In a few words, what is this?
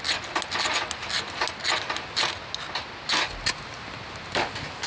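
handling noise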